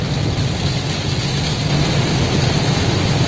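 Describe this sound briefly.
Inside a moving vehicle's cabin in heavy rain: steady rain and road noise over the engine's low drone.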